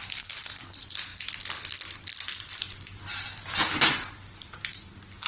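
Plastic packaging crinkling and crackling as it is torn open and handled, in quick irregular bursts, with a short lull about four seconds in before a few more bursts.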